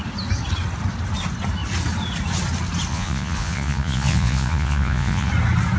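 Birds chirping now and then, faint, over a low steady hum.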